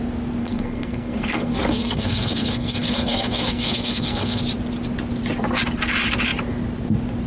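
A hand rubbing quickly back and forth over a folded sheet of paper, pressing wet acrylic paint through to the other half. The dry rubbing starts about a second in and lasts about three seconds, then comes back more faintly for about a second.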